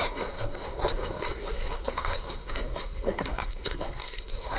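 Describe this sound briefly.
Crunching bites into the crisp fried crust of a chive-and-egg pancake, with chewing between them; a few bites stand out as sharp loud crunches.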